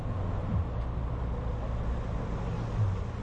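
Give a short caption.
River tour boat's engine running, a steady low drone that shifts in pitch now and then, under a constant rushing noise.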